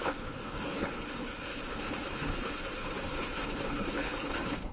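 Newly fitted Seaflo automatic bilge pump running as it empties the engine-room bilge, a steady even noise; about four and a half seconds in its float switch shuts it off and the noise stops suddenly.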